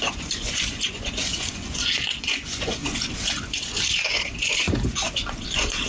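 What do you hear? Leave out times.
Wet mouth sounds of sucking and chewing beef bone marrow out of a cut bone, close to the microphone: rapid smacking clicks and slurps.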